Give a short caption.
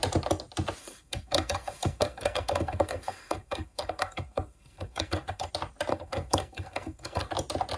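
Typing on a computer keyboard: fast runs of key clicks broken by brief pauses.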